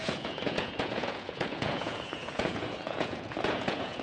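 Many firecrackers and fireworks going off at once in a dense, continuous crackle of cracks and bangs, with a faint high whistle sliding down in the first half.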